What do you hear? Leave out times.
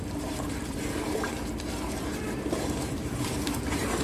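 Arvi curry bubbling in an aluminium pot while a metal slotted spoon stirs through it.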